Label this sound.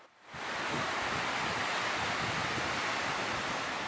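surf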